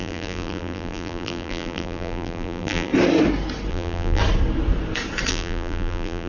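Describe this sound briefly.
Light clicks and taps of clear acrylic case panels, a small cooling fan and tiny screws being handled and fitted together.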